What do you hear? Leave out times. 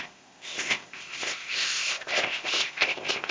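Paper inner sleeve and cardboard LP jacket being handled: the sleeve rustles and scrapes as it is slid into the album cover, with light taps. It comes in three spells of rustling.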